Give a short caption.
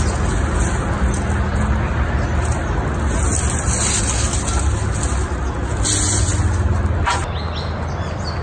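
Birds chirping in the background over a steady low rumble.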